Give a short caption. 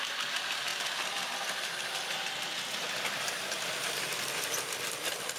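Model trains running on the layout track: small electric motors whirring and wheels rolling along the rails, a steady running noise with no breaks.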